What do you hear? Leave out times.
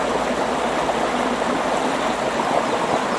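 Steady rush of flowing water, even and unbroken.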